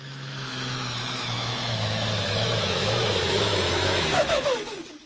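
Light super stock pulling tractor's turbocharged diesel engine running hard at high revs as it passes close by, getting louder over the first second and louder still toward the peak. About four and a half seconds in, the pitch falls sharply and the sound fades out.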